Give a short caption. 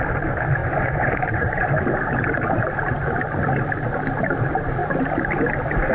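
Steady, muffled rushing and gurgling of water, recorded underwater in a flooded cave.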